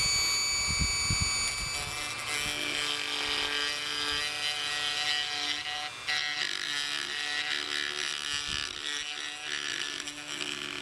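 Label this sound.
rotary tool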